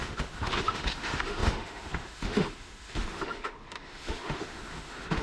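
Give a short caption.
Mountain bike descending a very rough, rocky trail: a dense, uneven clatter of knocks and rattles from the bike and tyres hitting rocks and roots, over the rush of the tyres on dirt.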